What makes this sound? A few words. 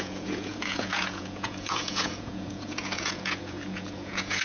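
knife chopping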